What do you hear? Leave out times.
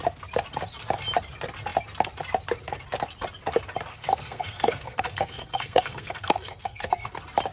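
Steady clip-clop of a pair of carriage horses' shod hooves walking on a packed dirt trail, a continuous run of quick, overlapping hoofbeats.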